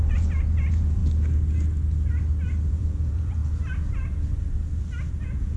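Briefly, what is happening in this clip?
Podengo hunting dogs giving tongue.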